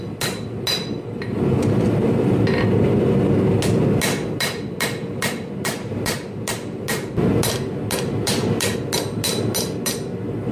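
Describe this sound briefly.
Hand hammer striking a red-hot Damascus steel blade on an anvil to forge in the bevels.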